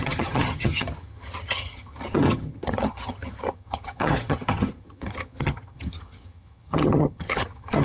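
Dull thuds and knocks at uneven intervals, about seven in all and the loudest about two seconds in: boxes and gear being handled and set down, and a person shifting about on attic floor boards.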